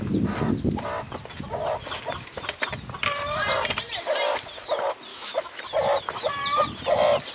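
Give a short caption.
Chickens clucking in quick repeated calls.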